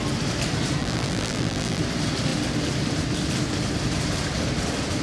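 Tokyo Metro 8000 series electric train rolling slowly into a station platform: a steady rumble of wheels on the rails with a steady hum.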